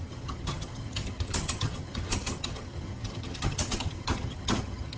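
Typing on a computer keyboard: an irregular run of key clicks as a short title is typed.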